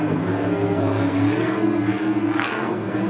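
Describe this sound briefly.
Monster truck engine running loud and revving, its pitch wavering up and down as the truck drives.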